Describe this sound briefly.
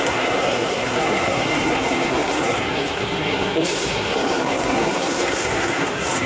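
Radio-controlled truck's sound module playing a diesel engine that revs up and down.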